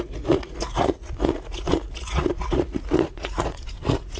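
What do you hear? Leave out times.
A person crunching and chewing ice coated in matcha powder, close to a clip-on microphone: a dense run of sharp cracks and crunches as the ice breaks between the teeth.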